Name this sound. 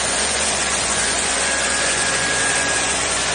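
ship launch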